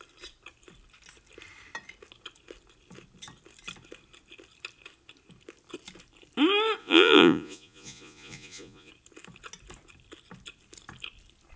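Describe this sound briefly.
Close-miked chewing of cooked chicken, with soft clicks and scrapes of a knife and fork cutting meat on a plate.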